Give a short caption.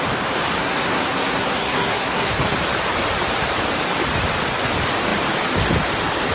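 Steady rush of falling and tumbling water from a waterfall pouring into its pool and a mountain stream running over boulders.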